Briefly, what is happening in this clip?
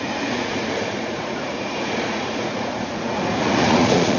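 KTT double-deck through train running past a station platform at speed without stopping.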